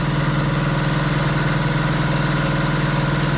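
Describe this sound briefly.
Apollo marine diesel generator set running steadily with an even hum, heard from inside the boat's cabin, still running without load.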